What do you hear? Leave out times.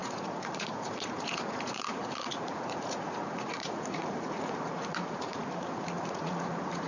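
Vizsla chewing and crunching a raw chicken thigh: irregular sharp crunches.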